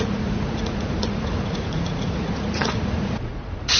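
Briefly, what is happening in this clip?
Scattered faint clicks and clinks of small steel washers and lock nuts being fitted onto the bolts of a recliner's metal drive mechanism.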